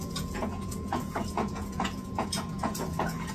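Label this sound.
stirring spoon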